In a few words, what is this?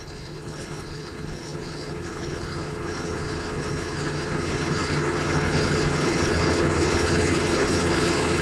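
boat engine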